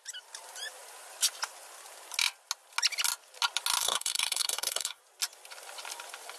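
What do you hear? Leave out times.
Hammer blows on the steel inner panel of a Holden VK Commodore's engine bay, beating the metal into shape. The blows come in quick bunches.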